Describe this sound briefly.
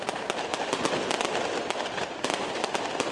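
Fireworks display.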